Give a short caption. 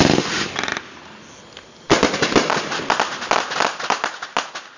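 A 35-shot, 500-gram consumer fireworks cake (NCI Surf's Up) firing.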